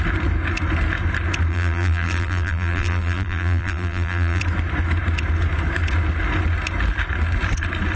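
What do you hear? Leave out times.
Steady, loud rumble of wind buffeting and road vibration picked up by a GoPro Hero 2 on a bicycle's seat post while the bike rolls along the road.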